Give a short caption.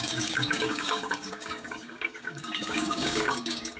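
Water poured from a metal jug over a person's hands into a metal basin, splashing, with clinks of metal.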